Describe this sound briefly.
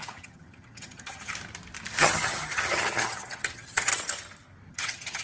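Plastic Lego parts bags crinkling and small plastic Lego bricks clattering as they are handled, in irregular bursts with quiet gaps.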